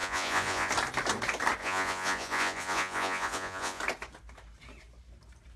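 A small group applauding, about four seconds of clapping that dies away.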